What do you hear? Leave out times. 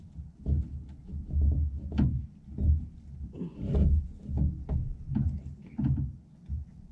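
A starter motor being worked loose from a Daihatsu Hijet's transmission by hand.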